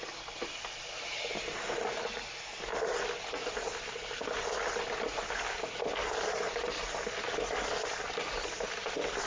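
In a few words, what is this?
running water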